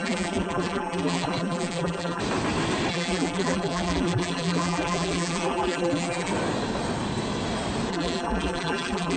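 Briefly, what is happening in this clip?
Empty coal cars of a freight train rolling past close by: a steady, loud noise of steel wheels on rail with a regular repeating clatter from the passing wheel sets.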